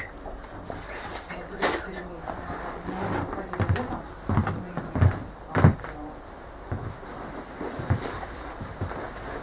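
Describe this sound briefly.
Irregular knocks, clunks and handling noises of household objects being moved about.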